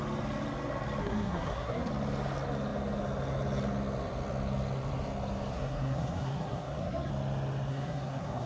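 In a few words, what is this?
engine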